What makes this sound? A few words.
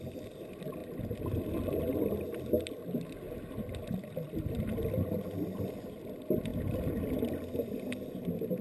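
underwater water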